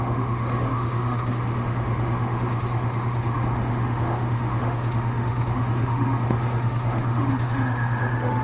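HO-scale model freight train rolling along the track: small metal wheels ticking over rail joints in quick clusters of three or four, over a steady low hum.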